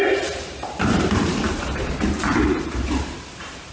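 A short voiced sound right at the start, then about two seconds of soft thuds and rustling as a dog shifts and moves on the carpet into position beside the handler.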